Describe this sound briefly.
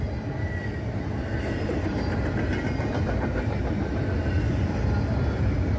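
Freight train of double-stack intermodal well cars rolling past.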